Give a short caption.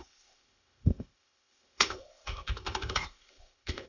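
Typing on a computer keyboard: quick runs of keystrokes broken by short pauses, fairly faint.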